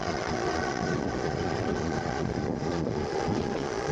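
Electric tram running along the track, heard from its open upper deck: a steady rumble of wheels on the rails with a faint, even hum over it.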